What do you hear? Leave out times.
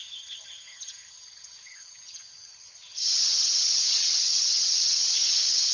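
Forest ambience: a steady high insect drone with clusters of a small bird's short chirps and trills.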